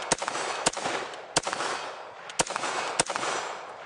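AR-15 rifle fitted with a muzzle brake, fired five times at an uneven pace. Each shot is followed by a long echo that fades into the next.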